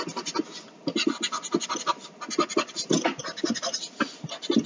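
Pencil-top eraser rubbing over paper, a faint scratching of quick, irregular back-and-forth strokes as leftover pencil lines are erased.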